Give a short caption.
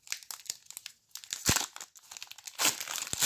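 Foil wrapper of a Prestige basketball trading-card pack crinkling in the hands as it is torn open.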